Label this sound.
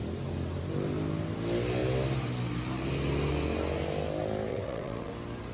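motorcycle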